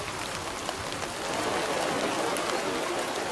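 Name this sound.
rain and river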